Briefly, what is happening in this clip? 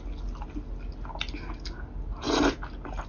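Close-miked eating sounds: a person chewing and biting chicken leg, with many small, sharp, wet clicks and a few louder, longer bursts spread through.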